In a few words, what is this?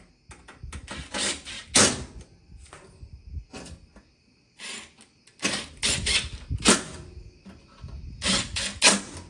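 cordless screwdriver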